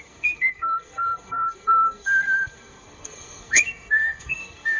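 A man whistling a tune in short, clear notes with a slight vibrato: a run of repeated notes at one pitch, a pause, then a few higher notes. About three and a half seconds in there is a sharp click and a quick upward slide into the next note.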